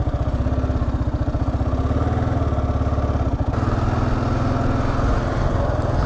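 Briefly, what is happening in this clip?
Kawasaki KLR650S single-cylinder four-stroke engine running steadily while riding.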